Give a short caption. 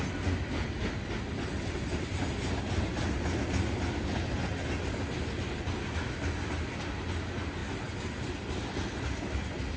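Loaded coal hopper cars of a freight train rolling past, steel wheels clattering on the rails over a steady low rumble.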